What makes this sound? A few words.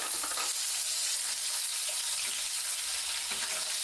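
frying vegetables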